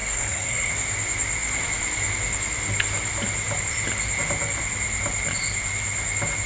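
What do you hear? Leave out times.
Insects singing in two steady high-pitched trills over a low steady hum.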